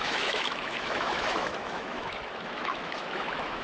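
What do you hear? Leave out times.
Water splashing and sloshing around a sea kayak under way in lively waves: paddle blades dipping and waves slapping the hull in irregular splashes over a continuous wash of water.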